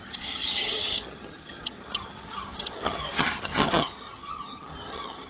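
Shimano Stradic spinning reel's drag buzzing for about a second as a hooked mullet takes line, then a few sharp clicks and knocks from the tackle.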